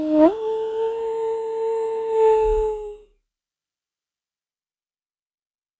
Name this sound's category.
Sound effects > Human sounds and actions